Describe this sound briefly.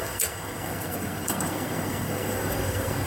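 A few light, sharp clicks of metal tweezers and fingers against a laptop's ribbon-cable connector and chassis as the cable is worked loose.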